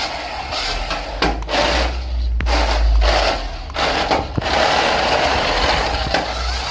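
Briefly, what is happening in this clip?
Small electric motor and plastic gearbox of a toy remote-control car whirring in many short stop-start bursts as it drives, its wheels rolling over a rough terrazzo floor.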